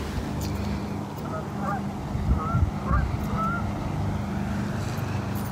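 A few short, faint goose honks from out on the water, over small waves lapping at the shore and a low rumble on the microphone, with a few soft thumps about halfway.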